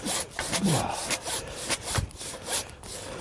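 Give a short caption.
Hand saw cutting through a green tree stem, with quick back-and-forth strokes repeating steadily.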